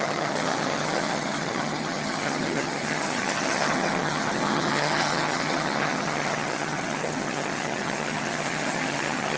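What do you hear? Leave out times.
Ocean surf washing over the rocks of a tide pool.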